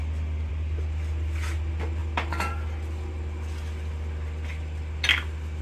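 A few light clinks and knocks of small metal parts and tools being handled on a workbench: one about two and a half seconds in and another near five seconds. A steady low hum lies under them.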